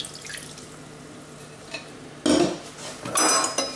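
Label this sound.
pouring liquid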